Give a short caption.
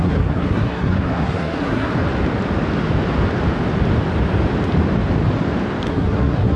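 Strong wind buffeting the microphone: a loud, gusting low rumble.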